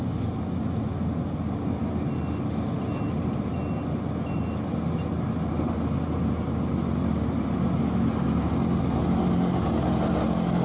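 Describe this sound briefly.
Heavy diesel trucks climbing a grade under load: a Hino tractor-trailer cement tanker's engine runs steadily.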